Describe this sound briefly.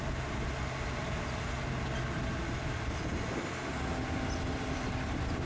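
Dump truck's diesel engine running steadily as the hydraulic hoist tips the loaded bed.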